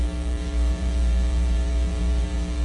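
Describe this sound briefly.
Steady electrical mains hum.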